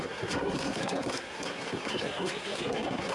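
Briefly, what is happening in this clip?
Steady engine and road noise from riding on an engine-driven rickshaw in traffic.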